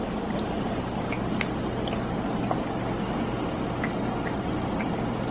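doTERRA ultrasonic essential oil diffuser running: a faint, steady watery gurgle with small, irregular ticks scattered through it.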